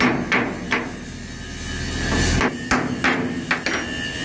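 Hammer striking steel on a barge's steel deck, knocking off old welded-on strips: quick runs of sharp metallic blows, about four a second, with a pause of about a second and a half in the middle.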